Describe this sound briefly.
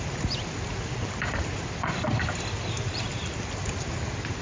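Dry twigs and brush crackling and crunching as they are carried and set down on stony ground, in about five short sharp sounds over a faint steady background hiss.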